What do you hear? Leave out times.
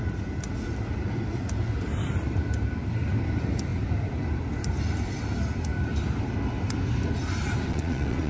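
Union Pacific double-stack intermodal freight train rolling past a grade crossing.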